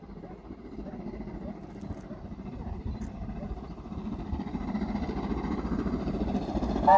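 BR Standard Class 7 steam locomotive approaching, its low rumble growing steadily louder. Near the end come two short, loud toots, most likely the engine's whistle.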